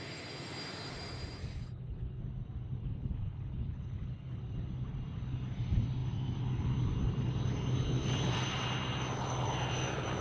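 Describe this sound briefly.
Sikorsky S-64E Skycrane heavy-lift helicopter in flight: steady rotor noise under a high turbine whine from its twin engines.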